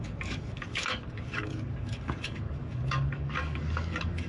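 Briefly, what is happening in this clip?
A metal end piece being cut off by hand with a hand tool rather than a cutoff wheel: a run of irregular metallic clicks, clinks and scrapes.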